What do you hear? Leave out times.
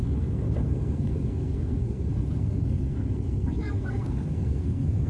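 Steady low drone of a turboprop airliner's engines and propellers heard from inside the passenger cabin in cruise flight, unchanging throughout.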